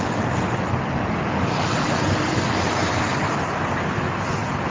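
Steady rushing outdoor background noise without a clear single source, like wind and distant traffic on a phone microphone.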